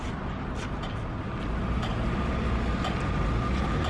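Steady city street traffic rumble at an intersection, with faint ticks roughly once a second. It grows louder over the second half as a vehicle approaches.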